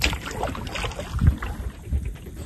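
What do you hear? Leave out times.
Light knocks and rattles in an aluminum canoe, over low wind rumble on the microphone.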